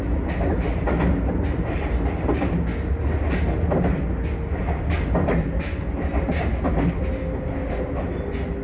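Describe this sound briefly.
Omi Railway electric train running along single track, heard from inside the cab: a steady low rumble of wheels on rail with repeated clicks over the rail joints and a faint hum underneath.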